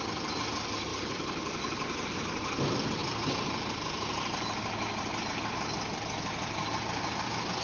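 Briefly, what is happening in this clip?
Truck engine idling steadily.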